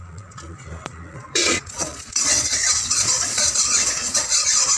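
A steel spatula stirring and scraping coriander seeds, dried red chillies and whole spices as they dry-roast in a steel pan. A few light clicks at first, then from about halfway a steady scraping hiss as the seeds are pushed around the pan.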